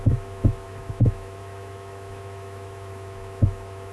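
Steady low electrical hum with a handful of dull thumps: a cluster in the first second and another near the end, the loudest about a second in.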